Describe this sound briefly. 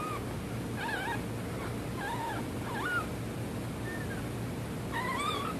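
Newborn kittens, two to three days old, mewing with short, high, arching cries.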